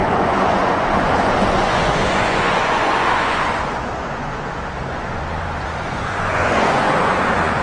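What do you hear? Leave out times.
Diesel route buses and cars passing on a suburban road, each pass swelling and fading as tyre and engine noise.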